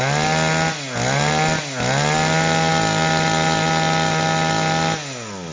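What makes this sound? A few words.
brush cutter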